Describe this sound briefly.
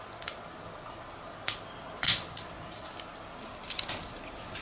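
Small Lego wheels snapped onto a mini Lego car.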